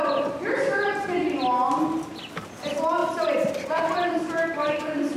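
A horse's hoofbeats, with a person's voice talking over them.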